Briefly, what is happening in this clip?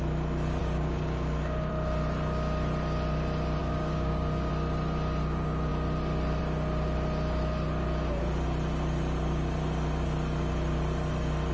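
Timberwolf Alpha 6 hydraulic log splitter's engine and pump running steadily.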